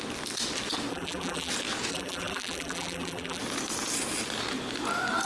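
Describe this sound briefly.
Whittling knife point digging small chips out of a wooden carving: scattered small clicks and crackles of the blade cutting wood.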